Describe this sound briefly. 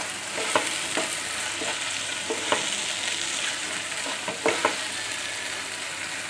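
Sliced onions and capsicum sizzling in hot oil in a kadhai while being stirred with a wooden spatula, which knocks and scrapes against the pan a dozen or so times at uneven intervals.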